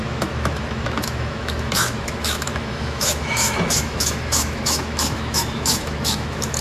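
Hands and a tool working the clamp where a cold-air intake tube meets a throttle body, making many light, irregular clicks and rattles of metal and plastic from about one and a half seconds in, over a steady low hum.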